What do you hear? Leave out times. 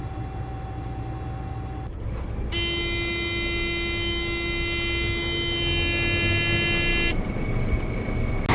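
Combine running, heard from inside the cab: a steady low engine hum that grows louder.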